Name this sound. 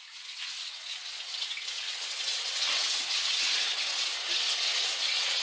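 noise effect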